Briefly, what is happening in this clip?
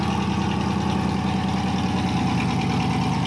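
Chevrolet C8 Corvette's 6.2-litre LT2 V8 idling steadily while the car creeps backward out of an enclosed car-hauler trailer.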